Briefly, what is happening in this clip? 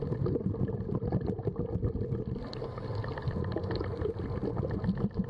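Underwater ambience picked up by a camera filming below the sea surface: a steady low rush with scattered faint clicks.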